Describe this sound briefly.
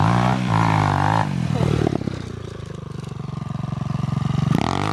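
200cc pitbike engine, fitted with a new cylinder, revving up and down as the bike is ridden.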